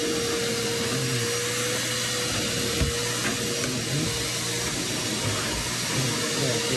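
Wet/dry shop vacuum running steadily as its floor nozzle is pushed over carpet and a plastic mat, with a steady whine from the motor. There is a brief knock about halfway through.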